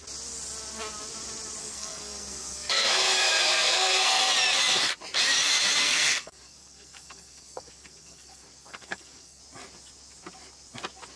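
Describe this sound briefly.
Cordless drill boring holes into an aluminium mast tube, running in three bursts.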